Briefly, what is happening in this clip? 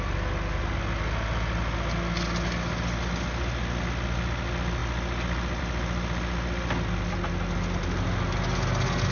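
Kubota diesel tractor running steadily while driving a rear-mounted mower through tall grass and weeds.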